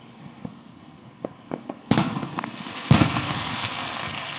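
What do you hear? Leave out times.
Aerial fireworks shells bursting, heard from a distance: about nine sharp booms spread irregularly, some in quick pairs, each trailing off in a rumbling echo.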